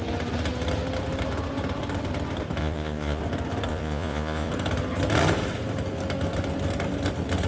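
Single-turbo BMW 135i inline-six accelerating hard down a drag strip, its engine note climbing slowly. There is a brief louder burst about five seconds in.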